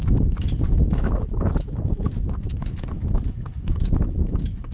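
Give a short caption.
A mare's hooves clip-clopping steadily on an asphalt road as she pulls a cart, with wind rumbling on the microphone.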